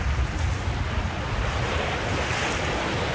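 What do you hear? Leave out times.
Wind buffeting the microphone with a heavy rumble, over the rush of sea water along a small sailboat's hull as it sails through choppy water.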